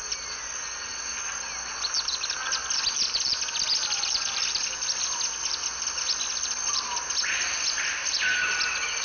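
Field recording of short-tailed swifts (Chaetura brachyura) giving rapid series of high, thin twittering chips, over a steady high-pitched insect drone.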